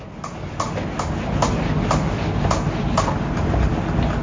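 A whiteboard duster wiping back and forth across the board, each stroke giving a short tick, about two a second, over a low rubbing noise.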